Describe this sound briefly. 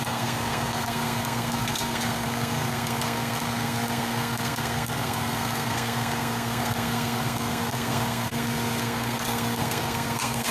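Salmon pieces sizzling steadily as they fry in a non-stick pan.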